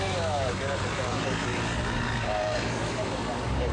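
Steady low engine drone, with faint voices talking in the background.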